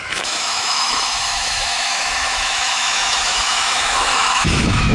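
A small motor whirring steadily with a high whine. Near the end, a heavy low rumble comes in.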